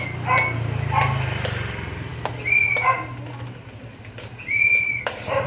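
A metal ladle clinks and scrapes against an aluminium wok during stirring. Over it come about six short, high-pitched animal calls, the loudest at about two and a half and four and a half seconds in.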